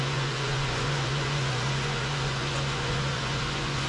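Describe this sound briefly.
Steady machine hum, like a running fan or motor, continuing unchanged.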